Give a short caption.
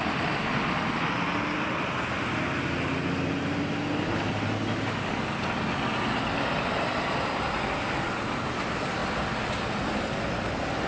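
Diesel engines of fire trucks and fire service vans pulling away one after another, each engine note rising and falling as the vehicle accelerates past.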